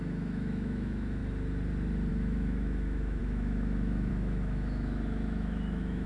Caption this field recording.
pump of a small sewage treatment plant, the city, the country & me: march 5, 2013